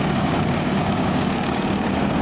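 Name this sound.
diesel locomotive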